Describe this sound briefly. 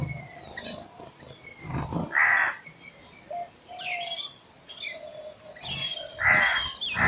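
Birds calling: loud, harsh calls in bunches of two or three, with fainter chirps and twitters between them.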